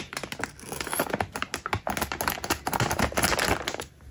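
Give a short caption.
Clear plastic packaging bag being cut with scissors and pulled off a plush toy.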